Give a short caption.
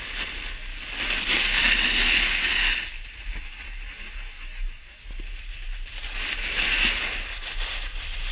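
Snowboard scraping over packed snow in several long swells as the rider carves and slides.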